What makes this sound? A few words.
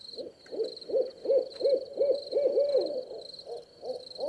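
owl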